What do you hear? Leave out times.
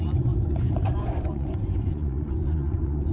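Steady low rumble of a moving car heard from inside the cabin, the road and engine noise of the drive, with brief snatches of voices now and then.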